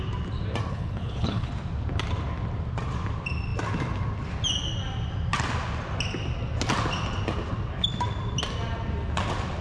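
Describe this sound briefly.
Badminton doubles rally.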